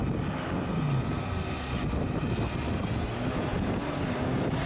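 Engine of a tube-chassis rock crawler buggy running as it climbs out of a rocky pit, a steady low rumble.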